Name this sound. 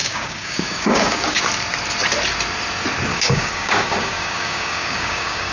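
wood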